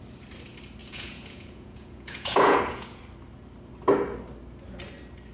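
Hand tools and bicycle parts being handled during bike assembly: a few scattered knocks and clatters. The loudest comes about two and a half seconds in and another about a second and a half later.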